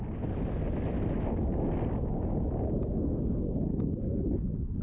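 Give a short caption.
Wind buffeting the camera microphone during a tandem paraglider flight: a loud, steady low rumble with a few brief lulls.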